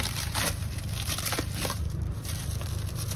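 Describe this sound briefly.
Clear plastic stretch wrap being peeled and pulled off a flat cardboard package, crinkling and crackling irregularly.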